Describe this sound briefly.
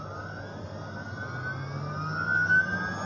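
2.2 kW liquid-cooled CNC router spindle spinning up free with no cutter fitted.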